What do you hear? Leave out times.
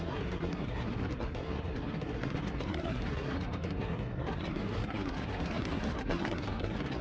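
Loud wind buffeting the microphone.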